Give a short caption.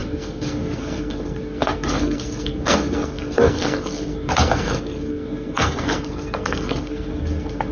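Hands kneading wet sourdough bread dough in a bowl: sticky squishing with many sharp knocks and clicks as hands and dough hit the bowl.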